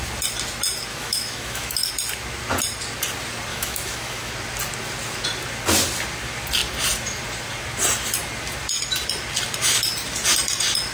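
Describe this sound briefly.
Eating at close range: chopsticks clicking and scraping on a ceramic plate, with chewing of rice and braised fish, many short sharp clicks throughout.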